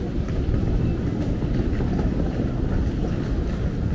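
Airport concourse ambience: a steady low rumble with faint scattered clicks and taps.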